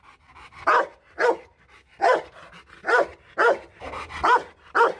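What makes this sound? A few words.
dog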